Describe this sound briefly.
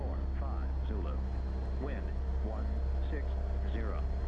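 Cessna 172's piston engine and propeller droning steadily in flight, heard inside the cabin.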